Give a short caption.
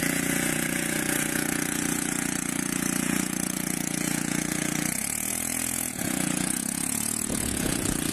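Small scooter engine of a homemade three-wheeled cargo trike running as it is ridden, its pitch rising and falling, while burning gasoline distilled from waste plastic.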